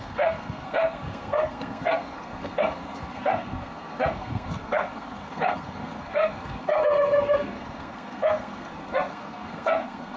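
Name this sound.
dog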